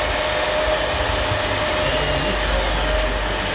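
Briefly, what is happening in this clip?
Hydraulic RC Komatsu model excavator working its boom and bucket: the hydraulic pump runs with a steady whine and hiss.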